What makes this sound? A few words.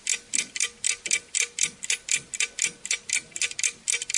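clock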